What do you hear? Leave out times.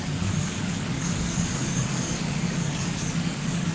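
Steady background hiss with a low hum from an old tape recording of a lecture. There are no voices and nothing changes.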